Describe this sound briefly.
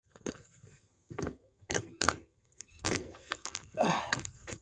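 Scattered clicks, knocks and light rattles of a phone held in the hand while riding a bicycle along a rough lane.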